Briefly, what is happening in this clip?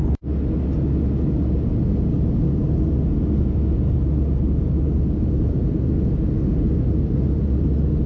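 Steady low rumble of jet engines and rushing air inside a passenger jet's cabin in flight.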